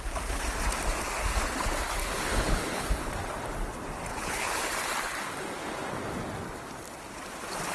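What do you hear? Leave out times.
Lake Superior waves breaking and washing up a pebble beach.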